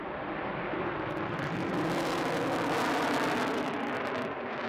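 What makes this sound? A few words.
jet engine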